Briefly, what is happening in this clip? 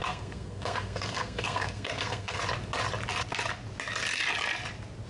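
Metal balloon whisk beating whole egg into a soft batter in a glass bowl: the wires rapidly click and scrape against the glass in quick runs of strokes with short pauses.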